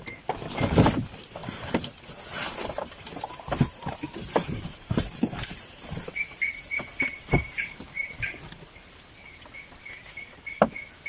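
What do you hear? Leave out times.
Irregular rustling, patter and handling noises as a person moves about a leaf shelter, working with bedding and bread dough.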